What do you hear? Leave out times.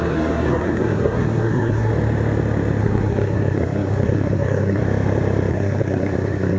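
Motorcycle engine running steadily while being ridden, its note shifting in pitch a few times as the speed changes.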